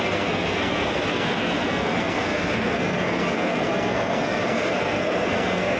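Twin electric locomotives at the head of a petrol tank-wagon train passing close by, a steady rumble of running gear and wheels on rail with no distinct clicks or horn, the tank wagons following on behind.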